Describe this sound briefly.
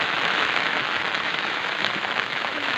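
Steady rain falling, a continuous even hiss of drops.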